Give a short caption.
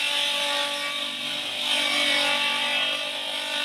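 Homemade chopping machine running with a steady motor hum while papaya leaves and stalks are fed in and shredded. The chopping noise rises and falls with each handful.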